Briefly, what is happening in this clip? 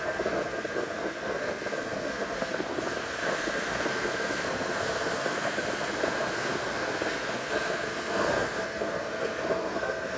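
Yamaha V-Max 1200's V4 engine running steadily as the motorcycle cruises along a winding road, its pitch rising and falling only slightly, heard from the rider's chest.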